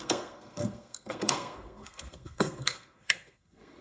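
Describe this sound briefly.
A hotel room door being handled and opened: a string of clicks and knocks from the round doorknob and latch.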